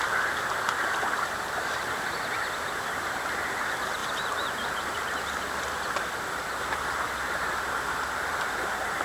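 Steady rushing outdoor background noise, with a few faint high chirps about four seconds in.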